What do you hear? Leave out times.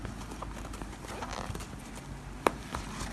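Crochet hook and jumbo cord being worked through the holes of a leather bag base: irregular small clicks and rubbing of cord as stitches are pulled through, over a faint steady low hum.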